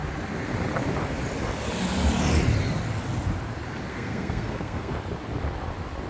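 Street traffic on a rain-wet road: a car passes with its tyres hissing, swelling to a peak about two to three seconds in and then fading, over a steady low rumble of engines.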